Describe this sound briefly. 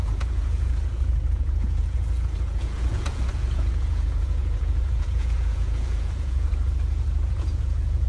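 A 4x4's engine running slowly under light load, heard from inside the cabin as a steady low rumble, with a few sharp knocks and rattles as it crawls over the rough track.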